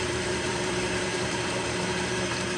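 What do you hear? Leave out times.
Drill press motor running with a steady hum while a 3/16-inch bit bores into a piece of forged metal.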